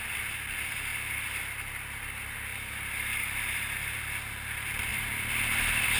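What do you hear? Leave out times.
BMW R1200GS flat-twin engine running under way, its note stepping up and down several times as the throttle and speed change. A steady rush of wind noise runs under it.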